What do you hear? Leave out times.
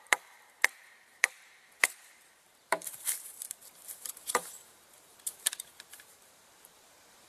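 Ontario kukri blade chopping into a small stick of wood held against a log.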